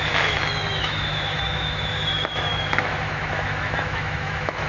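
Fireworks going off over a crowd: a few sharp cracks and thin high whistles that slowly fall in pitch, over a steady low noise.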